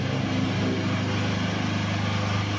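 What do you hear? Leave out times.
The hydraulic forklift tire press running steadily with a constant machine hum as its ram pushes the rim out of a solid 7.00-12 forklift tire.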